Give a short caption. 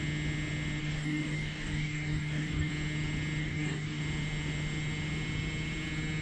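Electric motor and propeller of a Slowstick RC plane running steadily in flight: a steady drone with a higher whine.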